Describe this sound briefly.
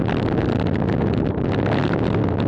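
Steady wind buffeting on the microphone of a camera moving along with a bicycle ride, with road rumble and a continuous patter of small rattling clicks.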